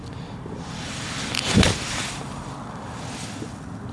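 Six iron striking a golf ball cleanly out of a fairway bunker: a single sharp, crisp strike about two seconds in, just after a lighter tick, followed by a brief hiss of sand. The club takes the ball first and the sand after, a clean ball-first strike.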